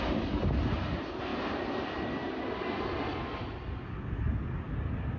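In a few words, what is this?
jet airliner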